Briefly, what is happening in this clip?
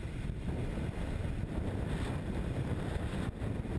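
Steady rush of wind on a motorcycle-mounted camera's microphone, mixed with the motorcycle's engine and tyre noise at an even cruising speed.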